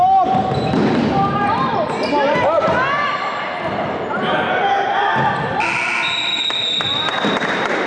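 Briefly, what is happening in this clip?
Indoor basketball game: a basketball bouncing on a hardwood court amid shouts from players and spectators, all echoing in a large gym. A few sharp bangs and short high squeaks stand out.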